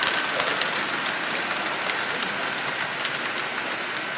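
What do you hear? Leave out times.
Model train rolling along the track: a steady hiss of small wheels on the rails, dotted with many light clicks.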